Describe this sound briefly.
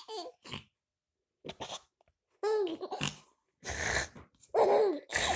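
A baby laughing in a series of short, breathy bursts with pauses between them.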